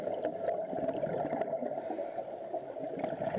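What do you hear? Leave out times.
Muffled underwater ambience picked up by a submerged camera.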